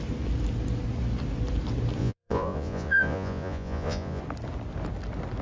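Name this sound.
kitten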